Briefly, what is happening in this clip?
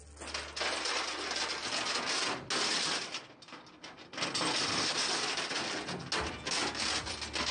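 Steel chain clinking and rattling against a metal trailer deck and the car's front end as it is handled and hooked up.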